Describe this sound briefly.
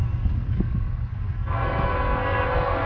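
Freight train's diesel locomotive horn.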